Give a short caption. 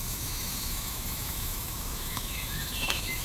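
Marinated beef sizzling on a hot cast-iron Korean barbecue grill insert over charcoal: a steady high hiss with scattered sharp clicks as pieces are laid on with a fork.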